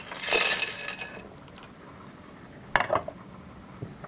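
Small disassembled circuit-breaker parts clattering and jingling for about a second and a half, then a single sharp knock about three seconds in, followed by a few lighter taps.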